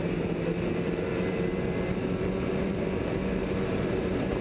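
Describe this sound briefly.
Snowmobile engine running steadily at trail speed.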